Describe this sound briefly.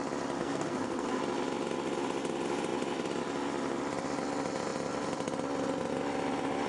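47cc two-stroke pocket bike engine running steadily on a rich break-in oil-and-gas mixture, through a leaky expansion-chamber exhaust pipe.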